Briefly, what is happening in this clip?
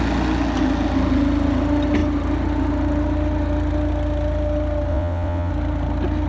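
Farm tractor engine working under load while pulling a tined cultivator through dry soil.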